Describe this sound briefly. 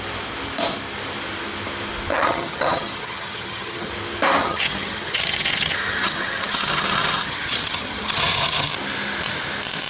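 Hammer blows on steel sprocket hub parts, six sharp ringing knocks as the pieces are tapped into position.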